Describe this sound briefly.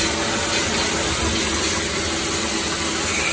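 CNC lathe cutting a metal part under flood coolant: steady machine running noise and coolant spray hiss.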